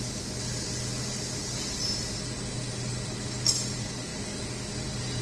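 Injection molding machine running with a steady hum and a high hiss, with one sharp click about three and a half seconds in.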